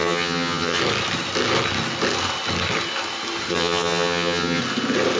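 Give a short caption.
Electric hand mixer running at a raised speed, its twin beaters churning butter and sugar in a plastic bowl: a steady motor whine over an uneven churning rattle as the beaters work through the mixture. This is the creaming stage, run until the mix goes pale and crumbly.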